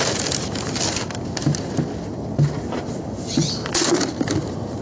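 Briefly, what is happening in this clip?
Tissue paper rustling and crinkling, with a series of soft knocks as sneakers are picked up and set down on a table.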